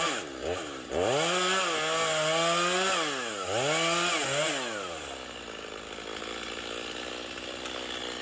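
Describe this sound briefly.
Two-stroke chainsaw revved in short throttle bursts, its pitch rising and falling with each.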